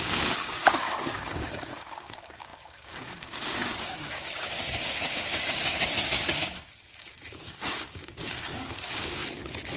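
Water pouring and splashing out of a plastic fish-transport bag into a pond as the fish are released. The pour builds, runs strongest for a few seconds, then stops abruptly about two-thirds of the way in, leaving a fainter trickle.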